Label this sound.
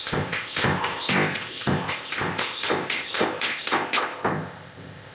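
tapping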